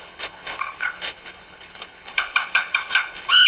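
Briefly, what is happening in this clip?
Common hill myna calling: a short double call, a quick run of about five sharp clicking notes.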